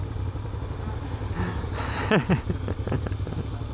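Motorcycle engines idling with a steady low rumble. A short vocal sound cuts in about two and a half seconds in.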